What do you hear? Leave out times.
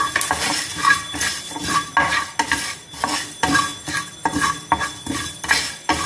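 Wooden spatula stirring fennel, cumin and coriander seeds dry-roasting in a nonstick frying pan.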